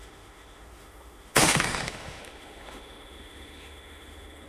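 Coronet Cock Brand sky-shot firework going off: two loud bangs about three seconds apart, each dying away over a moment.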